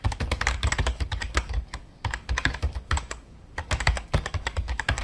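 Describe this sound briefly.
Computer keyboard typing: a fast, steady run of key clicks with a few brief pauses, keeping time with title text typing itself out letter by letter.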